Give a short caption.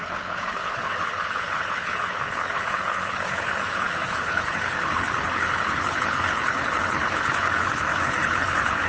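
LBZ Duramax 6.6-litre turbodiesel V8 idling steadily.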